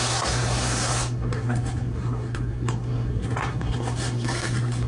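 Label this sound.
action figures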